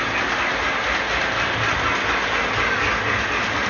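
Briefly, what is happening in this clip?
Model steam locomotive and tender running on the layout's track: a steady rolling clatter of wheels on the rails that continues throughout.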